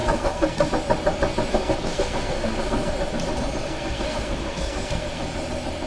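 Three-wheeled ATC's engine running under throttle on a dirt trail, growing fainter as the machine pulls away.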